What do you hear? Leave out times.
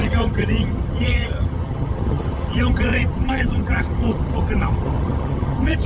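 Steady low engine and road rumble inside a Honda S2000's cabin while it drives, heard under talking.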